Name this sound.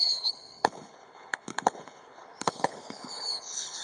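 fireworks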